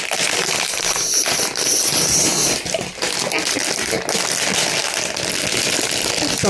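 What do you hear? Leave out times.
Plastic sweet wrapper crinkling and tearing as it is pulled open by hand.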